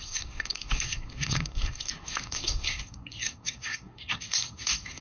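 Translucent blue slime squeezed and kneaded by hand close to the microphone: wet squelching broken by many quick, sharp crackles and pops. The sound stops abruptly about four and a half seconds in.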